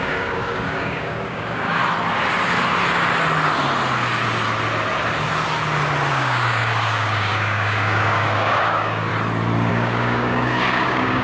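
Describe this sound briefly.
Car engines running hard on a racetrack as cars pass one after another, the engine notes rising and falling through throttle and gear changes.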